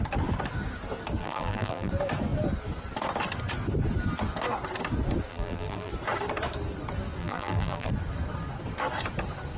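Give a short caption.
Hand tools knocking on wood at irregular intervals, sharp taps and strikes over a low workshop rumble, with voices murmuring in the background.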